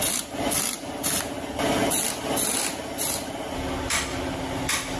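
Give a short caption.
Metal hand tools clicking and clinking on a diesel engine being assembled, a run of sharp clicks, over a steady mechanical hum.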